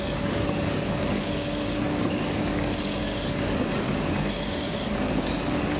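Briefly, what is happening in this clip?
Paper cone making machine running: a steady mechanical clatter.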